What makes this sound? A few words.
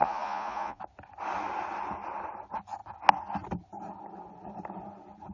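handling noise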